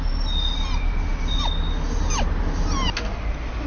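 Steady low rumble of busy road traffic, with a string of short, thin, high whines and falling chirps over it.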